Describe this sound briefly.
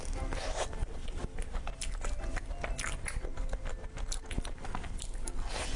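Close-miked chewing of a crusted chestnut cream puff: wet mouth clicks and crackles of pastry, many in quick succession.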